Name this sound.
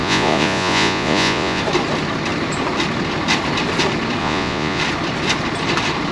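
vehicle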